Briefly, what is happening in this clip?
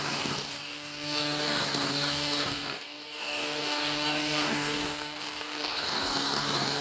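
Electric angle grinder, rigged on a pole as a grass trimmer, running at full speed and cutting through grass and weeds: a steady high motor whine over a hiss of chopped grass.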